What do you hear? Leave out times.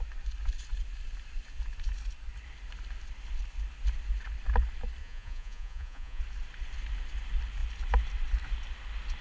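Mountain bike descending a dirt singletrack: tyres rolling over dry leaves and roots, with many sharp rattles and knocks from the bike over bumps. Under it runs a steady low rumble of wind and jolting on the microphone.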